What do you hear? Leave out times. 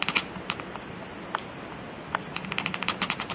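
A white cat chattering: quick runs of sharp clicks from its jaw and teeth, coming in several bursts with short gaps between.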